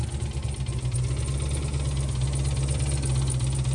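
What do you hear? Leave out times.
Turbocharged Fox-body drag car's engine idling steadily just after starting, run to check a knock. The knock was first blamed on a bent rod or rod bearing, but on hearing it again the crew no longer thinks it is the rod.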